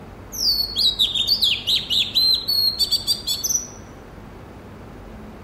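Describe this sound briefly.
Oriental magpie-robin singing one phrase of varied, high whistled notes, many sliding down in pitch.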